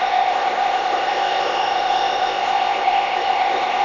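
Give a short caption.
A few light handling clicks.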